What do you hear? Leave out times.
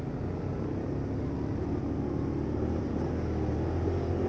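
ATV (quad bike) engines running under riding load on a dirt forest trail, heard close up from a bike-mounted camera. The engine note rises and falls with the throttle.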